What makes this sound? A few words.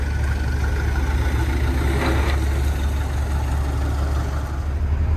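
crane engine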